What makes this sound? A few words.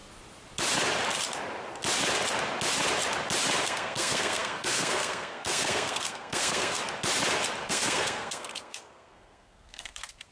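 rifle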